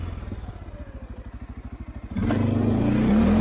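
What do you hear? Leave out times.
CF Moto 520L ATV's single-cylinder engine running under way.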